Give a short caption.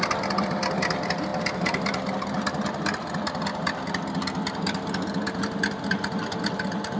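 6.0-litre LQ9 V8 in a hot-rod truck idling steadily, with a rapid ticking clatter over the running note.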